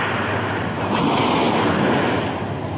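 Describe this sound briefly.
Small waves breaking and washing up a sandy beach.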